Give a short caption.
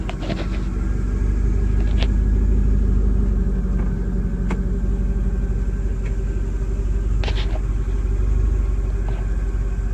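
2000 Corvette's 5.7-litre LS1 V8 idling steadily through a Corsa exhaust, a low rumble. A few sharp clicks are heard here and there.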